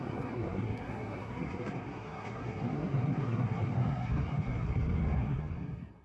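Elron Stadler FLIRT electric train running on the track: a steady low rumble that grows louder a few seconds in, then cuts off abruptly about six seconds in.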